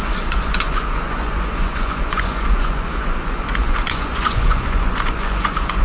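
Scattered clicks of a computer keyboard and mouse as shortcuts and clicks are made, over a steady low electrical hum.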